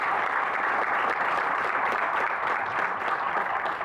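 Applause from a room full of people, many hands clapping steadily and easing off slightly near the end.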